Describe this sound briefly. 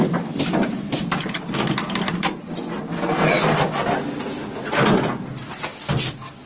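Inside a moving Otis traction elevator car.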